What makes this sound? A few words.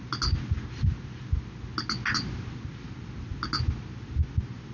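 computer clicks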